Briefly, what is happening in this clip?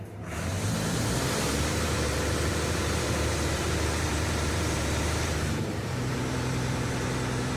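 Diesel engine of a roll-on roll-off river ferry.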